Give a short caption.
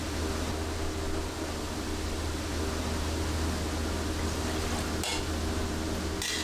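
Commercial kitchen at work: a steady hum and hiss, with about seven sharp metallic clinks of a metal ladle and utensils against stainless pots and pans at irregular intervals.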